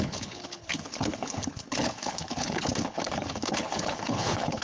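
Live carp slapping and flapping in a plastic tub as hands grab and shift them: a rapid, uneven run of wet slaps and knocks against the plastic.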